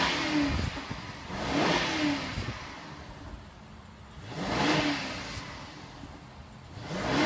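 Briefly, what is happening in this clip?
BMW 7 Series exhausts revved while parked. First a 2014 740Li's turbocharged inline-six idles and is blipped a few times.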